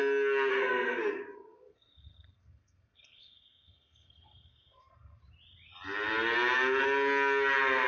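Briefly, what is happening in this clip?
Black-and-white dairy calves mooing.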